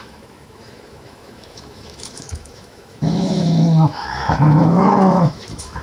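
Keeshond play-growling: two drawn-out growls starting about halfway in, then a couple of short ones near the end.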